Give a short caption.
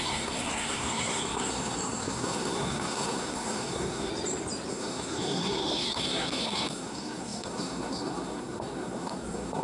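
Woodland birds singing and calling, several overlapping chirps and trills, over a faint steady background hiss.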